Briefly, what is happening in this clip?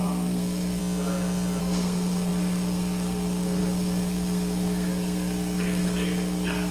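Steady electrical mains hum in the sound system, with a few faint sharp clicks.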